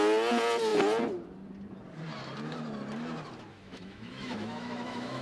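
A high-revving crosskart engine on the throttle, its pitch wavering up and down. About a second in, it gives way abruptly to a quieter, deeper autocross touring car engine revving up and down as the car slides on dirt.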